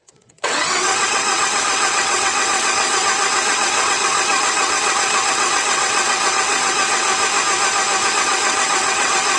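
Starter cranking the freshly rebuilt engine of a 2013 Ford F-150 with the key, starting about half a second in with an even, rapid pulsing and never firing. The ignition is disabled, so the engine only turns over to build oil pressure. The cranking shows the truck's no-crank fault, a PCM not communicating, is fixed.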